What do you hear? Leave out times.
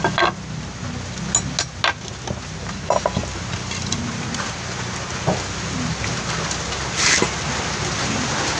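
Irregular knocks and clatters of wooden boards and a hammer being handled on a tree stump, over a steady hiss.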